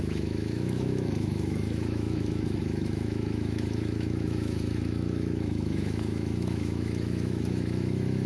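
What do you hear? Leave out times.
A 50-year-old Jawa motorcycle's engine running steadily while the bike is ridden over a rough dirt trail, with some clatter from the bike on the bumps.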